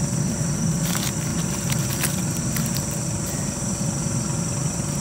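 Insects chirring in a steady, high, even drone, with a few faint clicks.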